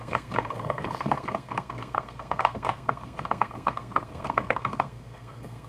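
A utensil stirring a thick glue-and-shaving-cream slime mixture in a plastic tub, making rapid, irregular clicks and taps against the container that thin out about five seconds in.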